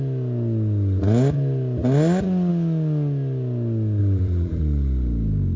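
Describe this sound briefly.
Vauxhall Astra H 1.6 engine heard through a Sportex cat-back exhaust, its revs climbing and falling back again and again as the car is driven.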